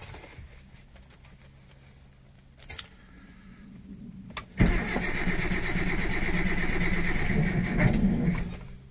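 Suzuki Samurai engine cold-started at −8 °C: after a click about two and a half seconds in, the starter cranks loudly for about four seconds starting about four and a half seconds in, the pitch rising near the end, then cuts off.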